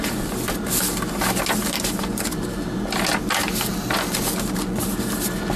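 Heavy paper pages of a handmade junk journal being turned and handled by hand: irregular soft rustles and light taps, the sharpest about three and a half seconds in, over a faint steady hum.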